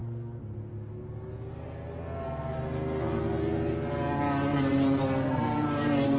Silverstone Circuit, Towcester, UK - british motorcycle grand prix 2021 ... moto grand prix ...
moto grand prix free practice three ... copse corner ... olympus ls 14 integral mics ...
England, United Kingdom, 28 August 2021